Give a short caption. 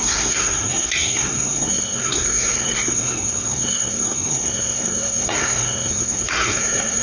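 Noodle-eating sounds: chopsticks clicking and scraping in a plastic bowl of noodle soup.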